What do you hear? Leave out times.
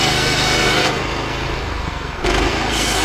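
Woodland Mills HM126 band sawmill: its small gasoline engine idles.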